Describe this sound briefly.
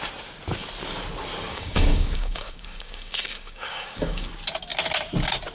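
Getting into a pickup's cab.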